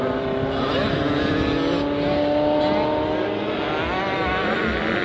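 Several small two-stroke 85cc and 65cc motocross bikes racing, their engines revving, with the pitches gliding up and down as they go by.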